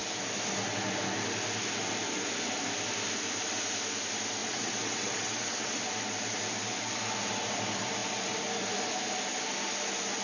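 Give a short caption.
Electric marble floor polishing machine running steadily, its motor and rotating head making a loud, even hum and whine as it works over a marble tile floor.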